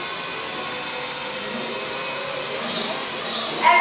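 Snaptain S5C toy quadcopter's small electric motors and propellers running steadily in flight, a constant high whine.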